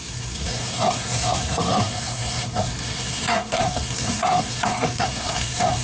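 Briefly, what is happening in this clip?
Fried rice sizzling in a hot frying pan while a slotted metal spatula stirs and turns it.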